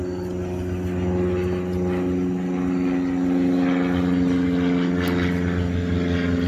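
A steady engine or motor drone, running at an even pitch throughout.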